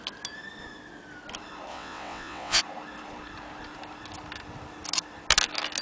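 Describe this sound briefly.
Sharp metallic clicks and rattles from the parts of a Victorian sewing machine being handled.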